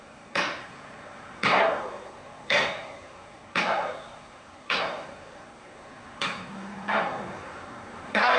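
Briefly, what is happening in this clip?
A large knife chops again and again into a hanging goat carcass, hacking through bone along the backbone and ribs.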